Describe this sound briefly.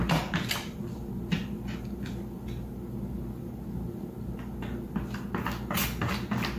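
A cat's paws tapping and scratching at the lid of a plastic storage bin.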